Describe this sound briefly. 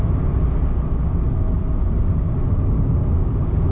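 Car driving at a steady speed, heard from inside the cabin: an even, unchanging rumble of engine and tyres on the road.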